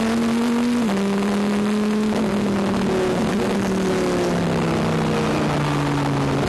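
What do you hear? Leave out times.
Dodge Viper ACR race car's V10 engine heard loud from on board at racing speed, its pitch climbing under acceleration, stepping down at gear changes and falling away under braking for corners, over and over.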